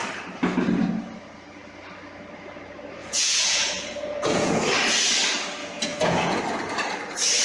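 Concrete block vibropress line running through its cycle: a steady machine hum broken by sharp clanks and thumps, with three loud hissing bursts about three and a half, four and a half and seven and a half seconds in.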